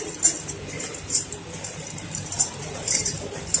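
Hands kneading soft steamed rice-flour dough in a steel plate, giving light, irregular crisp clicks.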